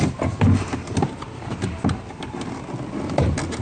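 Plastic wiring-harness clips and connectors on a car door panel being worked loose by hand: faint rustling and a few small clicks, with one sharp click about three and a half seconds in.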